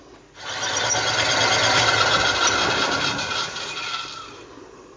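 Small metal lathe switched on, running with its chuck spinning a small steel air-hose coupling, then switched off and winding down. The sound starts about half a second in and fades away over the last second or so.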